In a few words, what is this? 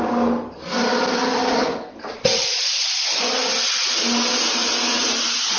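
CNC router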